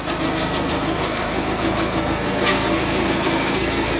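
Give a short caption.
Wood-Mizer bandsaw mill running, its band blade cutting through a log and striking two nails buried in the wood.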